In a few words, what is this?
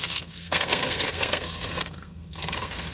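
food wrappers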